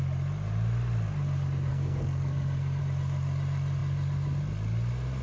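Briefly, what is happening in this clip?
Tractor's diesel engine running under load in deep mud, its revs dipping and rising again several times.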